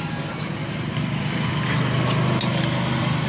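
A steady low engine drone, a little louder after about a second, with one sharp click about two and a half seconds in.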